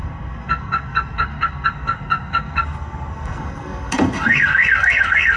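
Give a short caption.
Aftermarket truck alarm responding to its shock sensor.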